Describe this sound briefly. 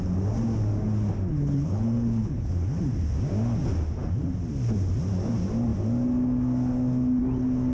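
Jet ski engine running under way across a choppy sea, with a steady rush of water.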